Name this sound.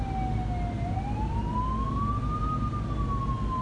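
siren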